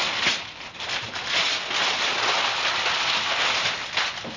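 Wrapping paper rustling, crinkling and tearing as a present is unwrapped.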